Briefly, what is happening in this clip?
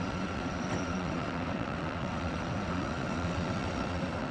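Three BNSF GE Dash-9 diesel-electric locomotives pulling a freight train, drawing closer and growing steadily louder.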